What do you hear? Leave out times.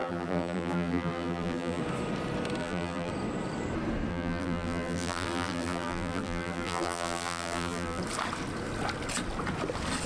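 Steady low background noise of open water.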